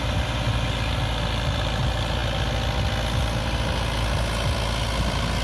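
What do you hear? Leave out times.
Diesel farm tractor engines running steadily under load as they drag levelling blades through loose soil, a continuous low rumble.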